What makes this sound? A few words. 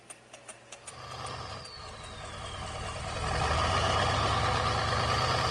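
Stirling engine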